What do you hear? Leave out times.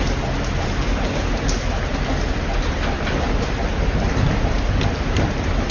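Rain falling steadily: an even hiss with many separate drops ticking close by on a surface.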